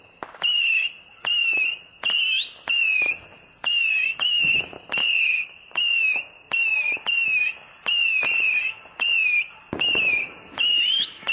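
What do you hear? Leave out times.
Fireworks going off, with a couple of dull bangs and a short rising whistle.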